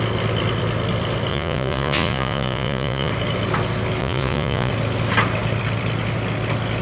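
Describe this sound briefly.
A steady low mechanical hum.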